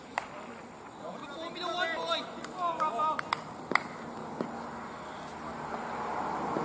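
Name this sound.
voices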